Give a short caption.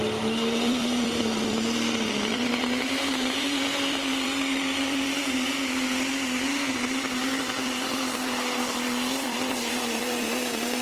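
Super stock diesel pulling truck's engine running flat out under load while dragging a pulling sled, its note held high and wavering slightly.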